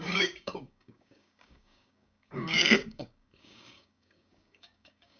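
A man gagging on a cricket he has just eaten: two loud, burp-like retching heaves about two and a half seconds apart, then a fainter one just after the second.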